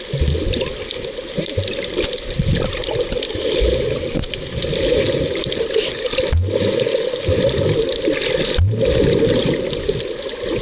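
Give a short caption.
Muffled underwater sound picked up by a submerged camera: water gurgling and sloshing, with irregular low swells.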